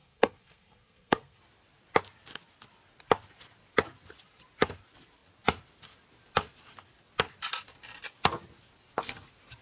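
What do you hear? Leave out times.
Hatchet chopping a wooden stick against a log to sharpen it to a point.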